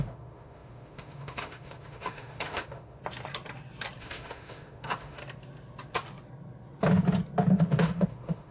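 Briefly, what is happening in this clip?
A Big Shot die-cutting machine being cranked and its cutting plates and die being handled: a run of small clicks and plastic clacks.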